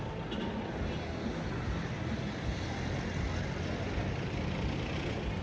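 City street traffic: engines and tyres of cars and a pickup-truck taxi passing close by, a steady low rumble.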